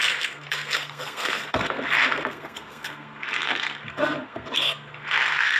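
Tablets rattling inside a plastic bottle of 500 calcium tablets as it is tilted and turned over, in a series of about six short clattering bursts.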